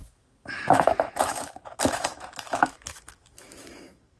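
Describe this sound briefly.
Plastic and foil packaging of Pokémon trading cards crinkling and tearing in the hands in several bursts.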